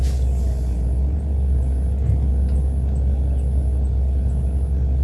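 Steady low rumble with a faint, even hum over it.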